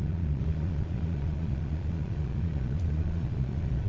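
A steady low hum with no speech, and a single faint click about three seconds in.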